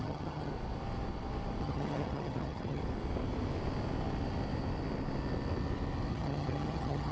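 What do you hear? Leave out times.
Wind rushing over the microphone on a moving motorcycle, with a faint steady engine whine under it.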